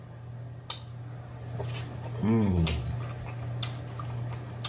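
Close-miked eating sounds: scattered wet mouth clicks and smacking while chewing, with a short hummed "mm" that falls in pitch about two and a half seconds in. A steady low hum runs underneath.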